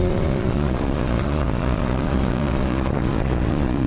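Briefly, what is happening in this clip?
Honda CBR1000RR's inline-four engine running as the bike rides and slows down, its pitch rising and falling with throttle and gear changes, with wind rushing over the microphone.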